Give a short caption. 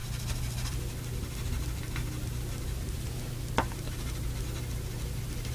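Pencil scratching and shading on paper, in strokes that come and go, over a steady low hum.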